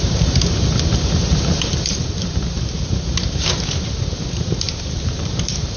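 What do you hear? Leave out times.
Wood fire burning in a fireplace: a steady low rumble of flames with irregular sharp pops and snaps from the logs.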